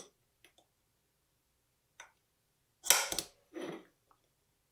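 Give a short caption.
Center punch being struck on the rivets of a mower deck sheave to mark them for drilling.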